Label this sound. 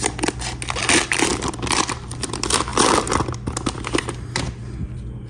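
card pack wrapper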